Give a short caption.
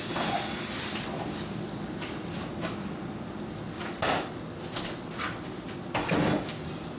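Kitchen handling sounds: doors and things knocked shut and set down, four separate knocks.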